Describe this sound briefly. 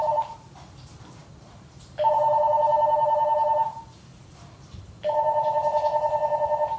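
Telephone ringing with an incoming call.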